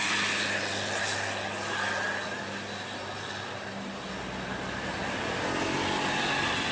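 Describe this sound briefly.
Passing road traffic: a coach bus goes by close with its engine running.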